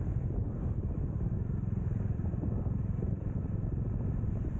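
Motorcycle engine running steadily while riding, under a low, even rumble of wind and road noise.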